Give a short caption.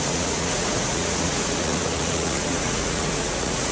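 Steady, loud rush of churning water and wind from a small boat moving at speed, its wake foaming behind it.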